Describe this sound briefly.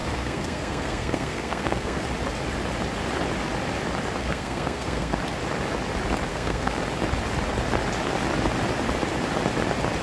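Heavy rain falling steadily onto a flooded alley, a dense, even hiss of drops splashing into standing water.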